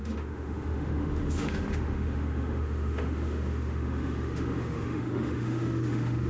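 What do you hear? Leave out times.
Steady low hum and rumble of a vintage R&O hydraulic elevator as the car comes down to the lobby.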